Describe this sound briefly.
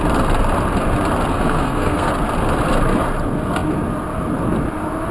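Rolling noise of a Raleigh Talus 29er mountain bike's tyres on a paved trail, mixed with wind rushing over the microphone as the bike moves.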